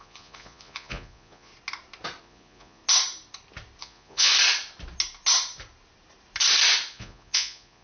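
Steel 1911 pistols being handled: a run of metal clicks and clacks, light at first, then five louder, sharper clacks in the second half, some with a short sliding tail.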